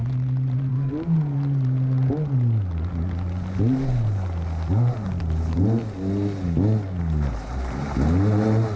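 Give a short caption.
Off-road rally car engines revving hard, the pitch climbing and dropping back over and over with throttle and gear changes, across several passes.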